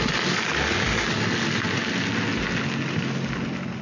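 Steady outdoor background hiss with a few faint clicks, fading down near the end.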